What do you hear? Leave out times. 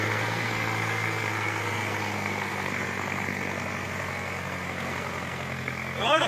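Mahindra Arjun tractor's diesel engine labouring under the load of two trailers of sugarcane.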